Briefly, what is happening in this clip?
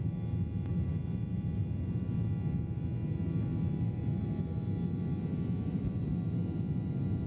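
Airliner engines at takeoff power heard from inside the passenger cabin during the takeoff run and climb-out: a loud, steady deep rumble with several steady high tones over it.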